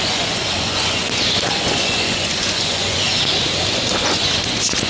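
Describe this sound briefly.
Outdoor garden ambience.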